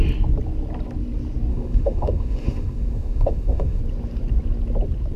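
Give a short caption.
Wind rumbling on the microphone and water moving against a plastic fishing kayak's hull, with scattered small knocks on the hull.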